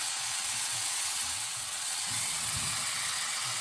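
Handheld electric mini chainsaw running free with no load: a steady, loud, high whirr of the motor and spinning chain.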